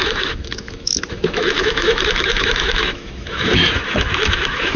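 Conventional fishing reel being cranked, its gears whirring with fast fine ticking in two long spells of winding and a short pause between, as a hooked snook that is barely fighting is reeled in.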